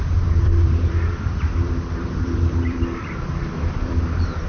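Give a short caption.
Outdoor lakeside ambience.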